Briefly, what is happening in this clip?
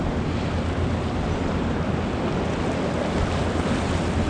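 Steady rush of turbulent whitewater churning below a dam, with wind buffeting the microphone in a low, fluttering rumble.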